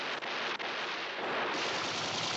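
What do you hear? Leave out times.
Long bursts of rapid submachine-gun fire, shot after shot.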